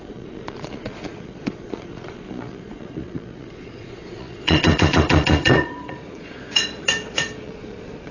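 A fast run of about ten sharp knocks on a hard kitchen object, with a slight ring, then three more knocks spaced about a third of a second apart a second later.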